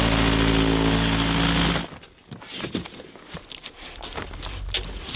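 Cordless reciprocating saw running steadily as it cuts through rigid EPS foam insulation board, cutting off suddenly about one and a half seconds in. A few faint knocks of handling follow.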